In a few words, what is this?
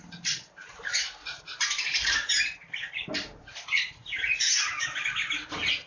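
lovebird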